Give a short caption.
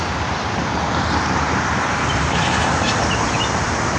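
Road traffic.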